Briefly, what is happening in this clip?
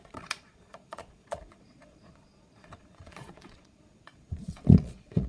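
Hands handling a packaging box and a glass bathroom scale: scattered light taps and clicks.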